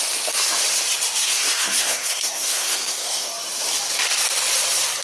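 Outdoor treetop ambience: a steady high hiss with scattered rustling and sharp clicks, a cluster of louder clicks a little past four seconds in.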